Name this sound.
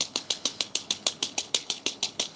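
plant pot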